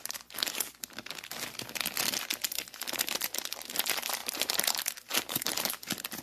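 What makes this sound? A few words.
plastic bag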